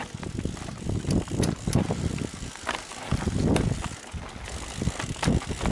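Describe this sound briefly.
Mountain bike riding over a rough trail: a low rumble of tyres on dirt and stones, with irregular clattering knocks from the bike as it jolts over bumps.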